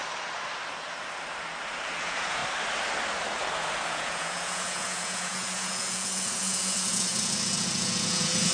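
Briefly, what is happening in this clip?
Snowmobile engines passing one after another.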